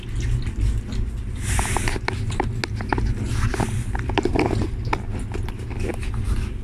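Three-week-old German Shepherd puppies lapping goat milk from a shallow tray: irregular small wet clicks and smacks from several mouths at once.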